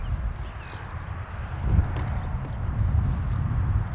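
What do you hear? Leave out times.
A three-horse Percheron draft team pulling a walking plow through the field, its hooves and harness faintly heard over a steady low rumble.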